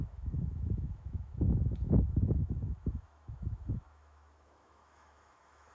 Soundscapes > Nature
Wind on top of Mt. Marseilleveyre
Wind in Calanques National Park, top of Mt. Marseilleveyre.